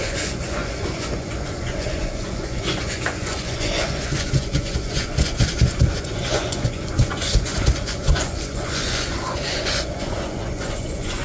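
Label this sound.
scraping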